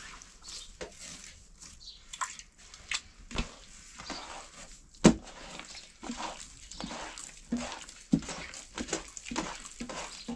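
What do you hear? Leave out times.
Hands kneading bread dough in a large metal basin: irregular soft slaps and squelches, with a few sharper knocks.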